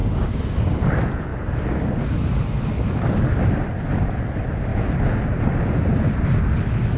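Wind buffeting the microphone of a camera aboard a fast-sailing Hobie 16 catamaran, a loud, uneven rumble over the rush and hiss of water past the hulls.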